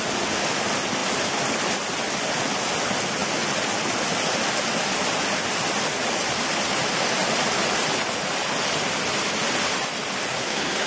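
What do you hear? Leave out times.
Small mountain-stream waterfalls pouring over rock: a steady, full rush of falling water.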